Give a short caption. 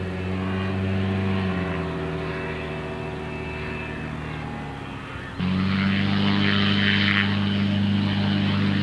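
Small pusher-propeller light aircraft's engine and propeller droning.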